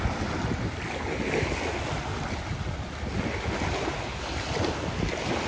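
Small waves washing onto the shore in a hiss that swells and fades, with wind buffeting the microphone in a low rumble.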